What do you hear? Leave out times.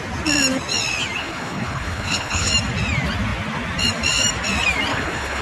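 A bird calling over and over in short chirping notes, often in quick groups of two or three, some sliding down in pitch, over a steady low background rumble.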